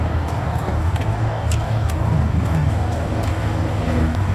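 Steady low rumble of distant traffic, with faint scattered clicks of chewing close to the microphone.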